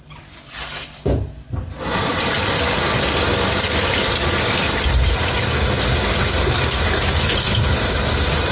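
Tap water running steadily into a sink for about eight seconds. There is a knock about a second in, just before the water starts, and another as it stops.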